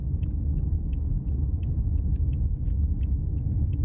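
Road noise inside a moving car's cabin: a steady low rumble from the tyres and engine, with faint light clicks scattered through it.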